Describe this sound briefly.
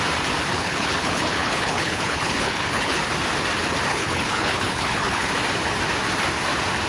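Steady rain falling on foliage.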